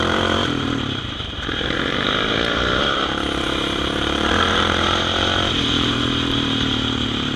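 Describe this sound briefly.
Quad bike (ATV) engine heard from on board while riding, its revs rising and falling again and again as the throttle is worked.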